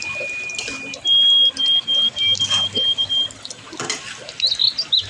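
Chicken liver, gizzard and intestines sizzling in spice paste in a wok as a metal spatula stirs them. Over it, a high held tone in the first second, then a run of short high beeps at one pitch, then bird chirps near the end.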